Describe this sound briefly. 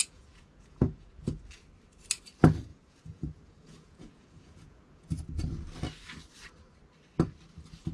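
Dressmaking shears snipping the tailor's-tack threads between two layers of cut jacket fabric, as scattered single sharp snips. Fabric rustles now and then as the layers are pulled apart.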